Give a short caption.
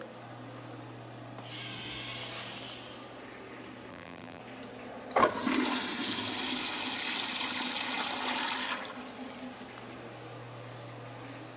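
Kohler urinal flushing.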